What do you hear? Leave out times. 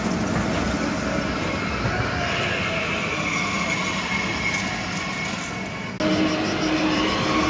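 Tram drawing in and passing close.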